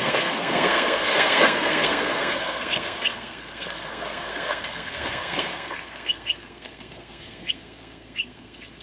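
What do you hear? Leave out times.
Small birds chirping in short repeated calls.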